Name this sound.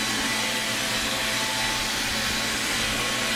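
vacuum cleaner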